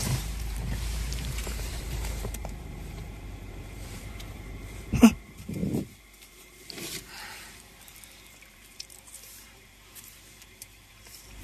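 Steady low rumble of a car on the road, broken by two loud knocks about four and a half and five and a half seconds in, after which the rumble stops and it falls to near silence.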